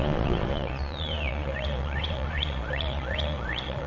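A songbird singing outdoors: one long down-slurred whistle about a second in, then a quick run of short rising notes, about three a second, over a low steady rumble of outdoor background noise.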